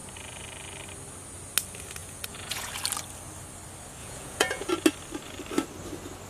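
Fish broth bubbling in a stainless steel pot with a few soft pops, then a cluster of sharp metal clinks from about four and a half seconds in as the steel lid is set on the pot.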